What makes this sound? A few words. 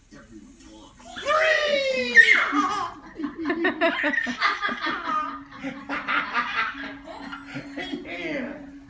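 toddler laughter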